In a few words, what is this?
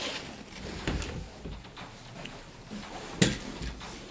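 knock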